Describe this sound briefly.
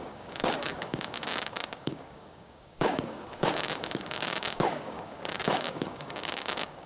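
A 36-shot fireworks battery (cake) firing its shots.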